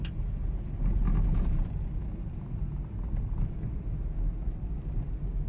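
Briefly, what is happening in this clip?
A car driving along a highway, heard from inside the cabin: a steady low rumble of road and engine noise.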